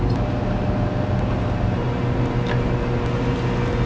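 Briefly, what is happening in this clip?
A steady low mechanical hum, with a few light clicks and knocks from hardware being handled as a monitor and its mounting plate are fitted.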